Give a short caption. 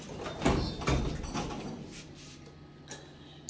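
Elevator doors sliding.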